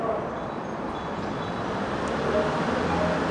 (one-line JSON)
{"title": "Berlin Hobrechtstr. - street ambience", "date": "2011-04-08 20:20:00", "description": "street ambience, wind chimes", "latitude": "52.49", "longitude": "13.43", "altitude": "41", "timezone": "Europe/Berlin"}